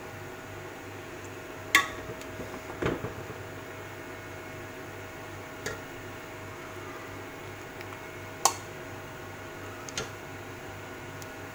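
Steel serving spoon clinking against a ceramic plate and a steel pot as rice is dished out: about five separate sharp clinks, the loudest about two seconds in. A steady faint hum runs underneath.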